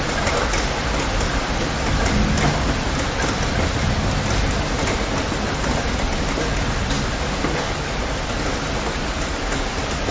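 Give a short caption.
Heavy rain falling steadily and densely on hard surfaces.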